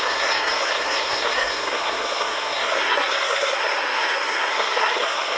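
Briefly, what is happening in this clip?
Steady outdoor hiss, like wind on the nest camera's microphone.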